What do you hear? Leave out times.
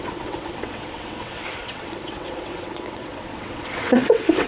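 A pet opossum moving about on fabric blankets: faint rustling and small scattered clicks over a low steady room hum.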